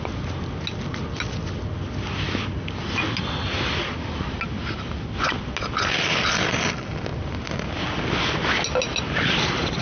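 A knife scraped down a ferro rod throws sparks onto a wood wool bundle: one long scrape about five and a half seconds in, with scattered small clicks and taps before it. The wood wool catches and crackles lightly near the end.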